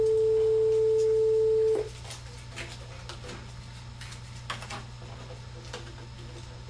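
A loud, steady pure tone held on one pitch, cutting off suddenly about one and a half seconds in. After it come a few faint clicks and rustles from paper being torn and folded by hand.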